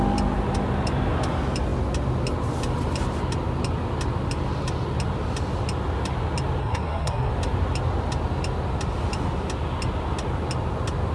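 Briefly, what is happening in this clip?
Steady engine and road noise inside a car's cabin, with the turn-signal indicator ticking at an even pace.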